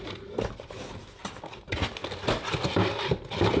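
Cardboard box packaging being handled: faint rustling and scraping as the cardboard insert is lifted and shifted, with a few sharp taps and knocks in the second half.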